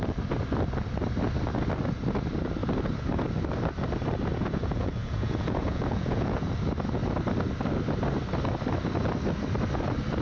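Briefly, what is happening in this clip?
Steady wind rushing over the microphone of a BMW R 1200 GS motorcycle riding at speed, a dense low roar that covers the motorcycle's own sound.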